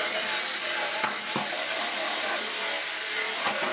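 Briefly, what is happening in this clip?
A trigger spray bottle clicking in quick squirts.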